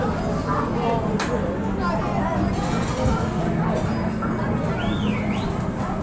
Soundscapes > Indoors
Seaside Penny Arcade Atmos
Field recording of the interior of a seaside end-of-the-pier slot machine amusement arcade.
ambience, amusements, arcade, atmos, field-recording, game, games, penny-pusher, pier, seaside, slot-machines